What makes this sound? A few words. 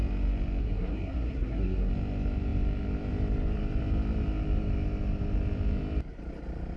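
motorcycle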